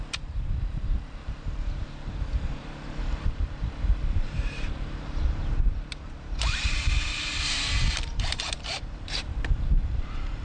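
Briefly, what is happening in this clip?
Cordless drill driving self-tapping screws into a van's sheet-metal roof in short runs.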